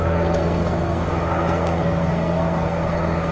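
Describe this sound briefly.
Guimbal Cabri G2 helicopter flying by at a distance.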